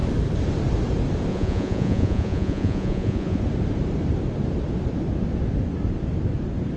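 Wind rushing over the microphone with ocean surf beneath, a steady noise without a break.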